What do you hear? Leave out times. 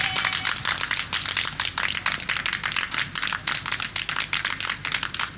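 A small group of people applauding: a dense, steady patter of hand claps.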